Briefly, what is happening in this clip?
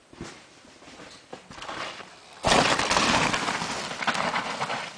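Mountain bike riding past close by.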